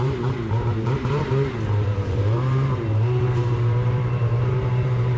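Engine revving through a newly fitted aftermarket exhaust: several quick blips, then held at a steady higher rev for a few seconds before dropping back. The exhaust note is very nice and quiet.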